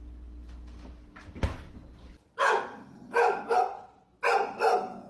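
A dog barking about five times in quick succession, starting about two seconds in. Before that there is a steady low hum.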